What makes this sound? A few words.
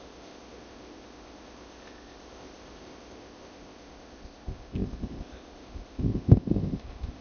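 wind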